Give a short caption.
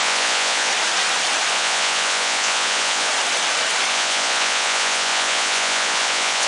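Steady rain falling on the leaves of a longan tree: an even, unbroken hiss with a few sharper drop taps here and there.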